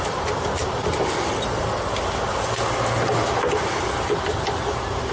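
Light clicks and taps of hand tools being handled against a small oak box on a wooden workbench: a pencil marking and a combination square being set on the wood, a few separate clicks over a faint steady low hum.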